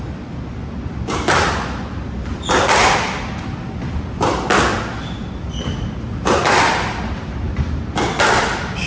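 Squash rally: the ball cracks off the racquets and the front wall in sharp pairs of hits every second or two, ringing through the court, with short squeaks of court shoes on the wooden floor.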